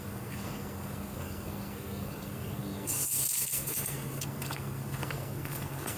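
Outdoor ambience: a steady low hum with faint bird chirps, broken about halfway through by a short, loud rustling scrape.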